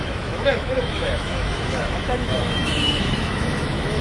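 Street ambience: a steady low rumble of traffic with faint voices of people nearby.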